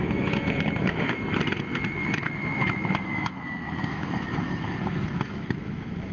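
P-51 Mustang's V-12 engine throttled back as it touches down and rolls out on a grass runway. It is heard as a steady rushing noise, with a faint high whine that slowly falls in pitch as the plane passes, and scattered clicks.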